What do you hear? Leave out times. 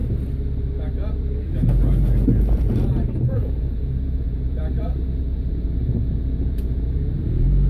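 Off-road vehicle's engine running steadily while rock crawling.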